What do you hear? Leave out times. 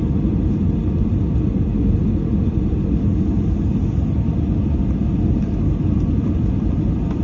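Jet airliner cabin noise on final approach: a steady low rumble of engines and rushing air, with a faint steady hum running under it.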